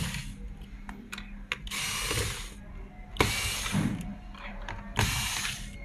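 Cordless electric screwdriver running in four short bursts, each under a second, backing screws out of a robot vacuum's plastic base.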